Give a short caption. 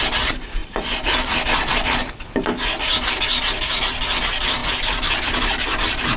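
A small wooden block being shaped by hand with a rasp.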